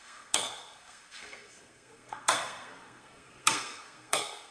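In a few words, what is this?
taps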